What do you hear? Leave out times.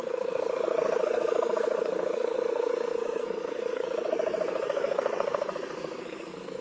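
The sendaren, a bamboo humming bow, on a large pegon kite droning in the wind.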